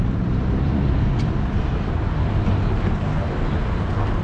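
Steady low wind rumble on the microphone of a camera riding along on a moving bicycle, mixed with city street traffic noise.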